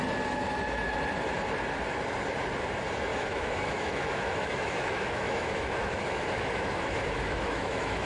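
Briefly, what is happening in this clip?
Trenitalia Frecciarossa ETR 500 high-speed train passing.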